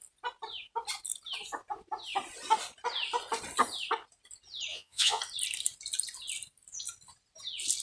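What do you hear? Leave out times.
Close-up eating sounds of pakhala (watered rice) and fried cabbage greens eaten by hand: a continuous run of short, sharp chewing, smacking and slurping noises.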